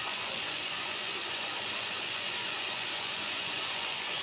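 Small fish and spice paste sizzling steadily in oil in a kadhai, an even hiss frying on low flame.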